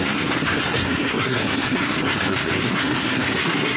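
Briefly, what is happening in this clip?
Aircraft radial propeller engines running steadily and loudly on the ground.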